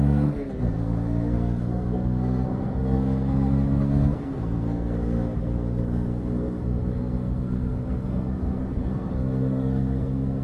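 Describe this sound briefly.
Stock exhaust of a Honda CB125R's single-cylinder 125 cc engine heard from the rider's chest, with wind noise.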